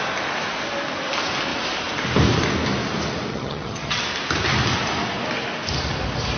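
Ice hockey game sound in an indoor rink: a steady hiss of skates on the ice with sharp clicks of sticks and puck. A heavy thud comes about two and a half seconds in, the loudest moment, and more low thudding follows later.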